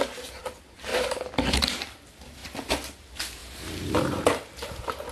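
Young puppies and their mother dog making short, scattered vocal sounds, with a few sharp clicks in between.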